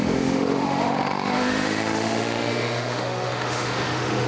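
Motorcycle engines running and revving, one engine's pitch dipping and then climbing again about a half to one and a half seconds in.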